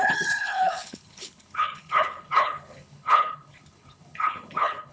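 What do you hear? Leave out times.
Chickens calling: several long arching crows with short clucking calls between them.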